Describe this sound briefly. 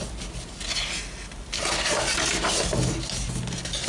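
Paper rustling as a paperback picture book's cover and pages are turned by hand, in two spells.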